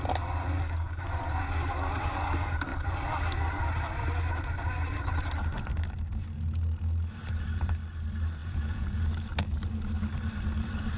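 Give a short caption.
Mountain bike riding over a rocky trail: a steady low rumble of tyre and wind on the microphone, broken by frequent sharp knocks and rattles as the bike hits bumps.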